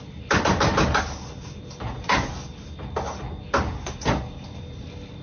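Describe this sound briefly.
Wooden spatula stirring and scraping a dry, crumbly halva mixture in a nonstick pan, in irregular strokes with sharp knocks against the pan.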